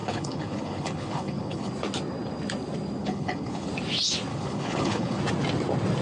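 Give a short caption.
Footsteps in 7-inch platform mule high heels.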